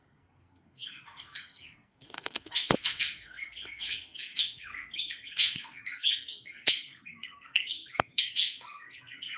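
Pet budgerigars chattering and warbling in a fast, jumbled run of high chirps that starts about half a second in, with a few sharp clicks mixed in.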